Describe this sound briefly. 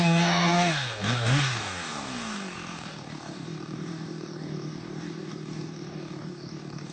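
Two-stroke chainsaw cutting into the buttress roots of an anjili (wild jack) tree. It runs at full throttle in four long bursts, each dropping back with a falling pitch to a quiet idle.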